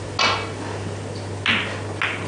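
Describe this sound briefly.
A snooker shot in a quiet arena: a sharp click of the cue striking the cue ball.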